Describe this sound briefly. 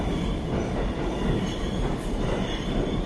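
An R211T subway train rolling slowly through a station, with a steady rumble of steel wheels on rail.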